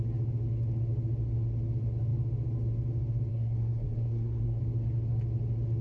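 Airliner cabin noise while the plane taxis: a steady, loud low engine hum with a constant drone, heard from inside the cabin.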